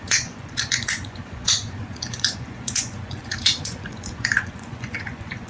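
Japanese popping candy crackling in a person's mouth as the carbonated granules burst: irregular sharp little pops, a few every second.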